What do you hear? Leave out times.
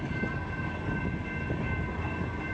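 California Western Railroad (Skunk Train) passenger train rolling slowly along the track, heard from an open car: a steady rumble of wheels and cars with a continuous high ringing tone over it.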